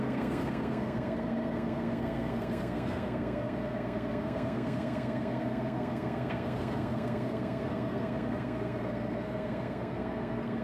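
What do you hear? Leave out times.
Mercedes-Benz Citaro city bus's OM 457 hLA straight-six diesel idling steadily while the bus stands at a stop, heard close behind the rear-mounted engine.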